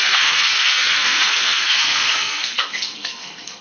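Shower water running, a steady hiss that fades away about two and a half seconds in.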